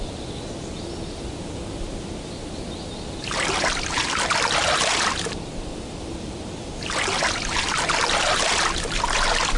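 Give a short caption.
A grizzly bear wading into shallow pond water.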